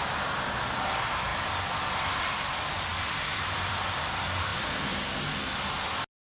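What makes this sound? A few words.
background noise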